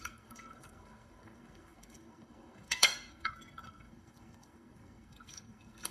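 Chicken pieces being moved from a glass bowl into a pan of sauce with tongs: a sharp clink of tongs and glass against the pan about two and a half seconds in, with a few lighter taps and soft wet sounds of meat going into the sauce.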